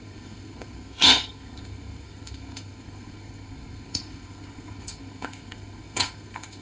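Slime being worked by hand, giving one sharp pop about half a second in, then a few faint scattered clicks and pops.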